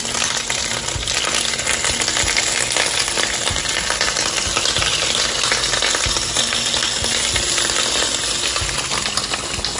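Tomato stew with crab simmering in a pot on the stove: a steady sizzling crackle with many small pops.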